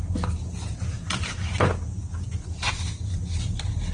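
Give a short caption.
Soft rustles, scrapes and taps of a leather notebook cover, its paper insert and small cards being handled.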